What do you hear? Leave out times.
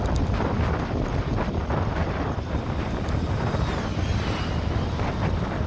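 Wind buffeting the microphone of a camera on a moving bicycle, a steady rushing noise with a deep rumble and a few faint rattles from the bike on the road surface.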